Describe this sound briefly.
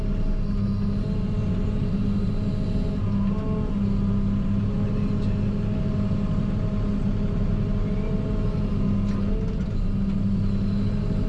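JCB 48Z-1 mini excavator heard from inside its cab: the diesel engine runs steadily under working load, with higher whining tones that waver and shift in pitch as the machine works.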